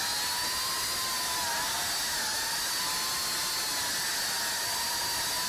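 Tiny whoop FPV drone's brushless motors and propellers whining steadily, the pitch dipping and recovering slightly as the throttle eases and picks up, over a hiss of prop wash.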